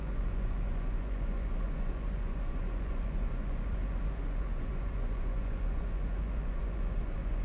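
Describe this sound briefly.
New York City subway train running, heard from inside a car: a steady, loud rumble.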